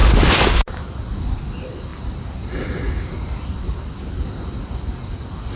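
Footsteps on a dirt trail, then a sudden cut to a quiet stretch where a cricket chirps faintly: a high, even pulse about three times a second. Footsteps return near the end.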